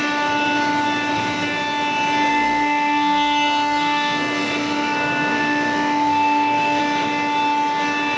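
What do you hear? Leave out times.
Changfeng CF-MASTERT2-16 five-axis CNC router's spindle carving a curved wooden chair part: a steady machine whine over the noise of cutting.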